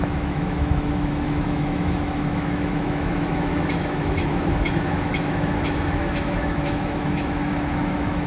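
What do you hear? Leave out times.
Steady drone of heavy diesel machinery: a concrete mixer truck running with its drum turning as it pours concrete, alongside an excavator.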